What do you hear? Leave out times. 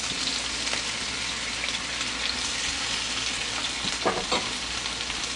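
Chopped tomato, green bell pepper and celery sizzling in hot olive oil with onion in a frying pan, the steady sizzle building as they land.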